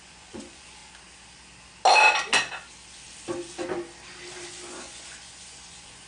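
Kitchen handling sounds at a glass mixing bowl while a bottle of red food coloring is opened and poured into cake batter: a sharp clatter about two seconds in, the loudest sound, then a few lighter knocks and clinks.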